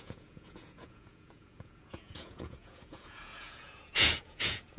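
Light scratching and clicking of fingers picking at the remains of a torn loudspeaker dust cap around the cone's centre. Near the end come two short breathy puffs and one sharp click.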